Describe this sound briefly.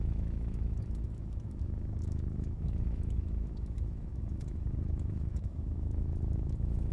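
Cats purring, a low continuous rumble that rises and falls in slow waves, with a fire crackling in scattered small pops over it.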